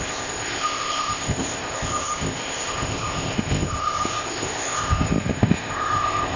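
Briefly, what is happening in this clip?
A vehicle's reversing alarm beeping at an even pace, one steady pitch, repeating throughout over a rumble of outdoor noise and wind.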